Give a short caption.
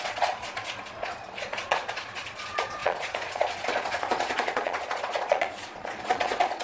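Spoon stirring and scraping thick gram-flour (besan) batter in a plastic bowl.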